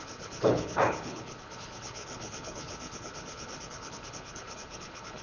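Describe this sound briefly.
Felt-tip marker colouring in on paper, scratching back and forth in fast, even strokes.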